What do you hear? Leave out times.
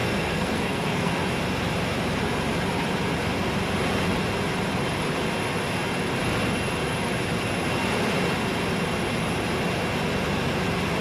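Helicopter in flight heard from inside the passenger cabin: the steady, loud noise of engine and rotor, with a thin high whine running over it.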